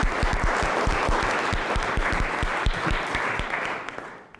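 Audience applauding, a dense patter of many hands clapping that dies away over the last second.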